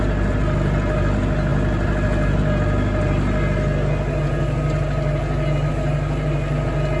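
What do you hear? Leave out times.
Massey Ferguson tractor engine running at a steady, even speed.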